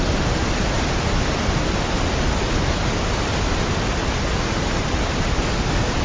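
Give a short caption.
Steady white noise: an even, unchanging hiss across the whole range, used as a sleep sound.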